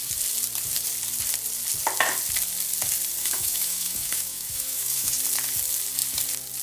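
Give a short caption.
Norwegian saba (mackerel) fillets sizzling in oil on a ridged grill pan: a steady hiss with many small crackles and spits.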